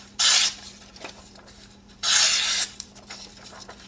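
A very sharp Spyderco Manix 2 folding knife with a CPM Cruwear blade slicing through a sheet of paper twice: a short hissing cut about half a second in, and a longer one just after the two-second mark. The edge is as it came from the factory, not sharpened or stropped.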